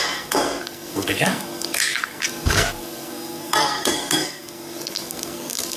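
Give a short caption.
Kitchen knife chopping red onion and green chillies on a cutting board.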